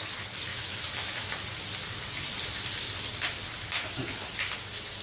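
Chopped onions and green chillies sizzling steadily as they are stir-fried in a wok, with a few short sharp crackles in the second half.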